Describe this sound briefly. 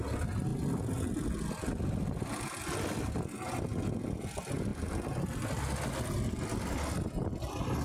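Engine of a small passenger boat running steadily, loud and low.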